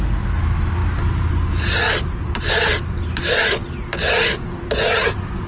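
Hand paint scraper pulled across a sailboat's fibreglass hull, rasping off the old blue antifouling bottom paint in six strokes a little under a second apart, starting about one and a half seconds in.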